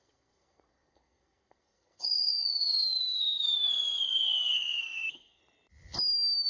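Whistling 'mouse' firecrackers (pháo chuột) running along a steel wire, very loud and ear-piercing. After a faint fizz, one starts with a crack about two seconds in and whistles for about three seconds, its pitch falling steadily, then cuts off. A second one starts with a crack about six seconds in and whistles downward again, fading near the end.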